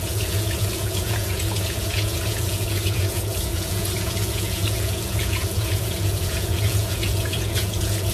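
Tap water running steadily into a sink, splashing over a sweet potato as it is scrubbed under the stream with a plastic mesh produce bag.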